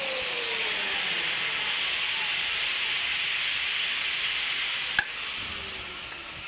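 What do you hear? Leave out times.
Electric pipe threading machine's motor running with a steady whine while its die head cuts a thread on a pipe.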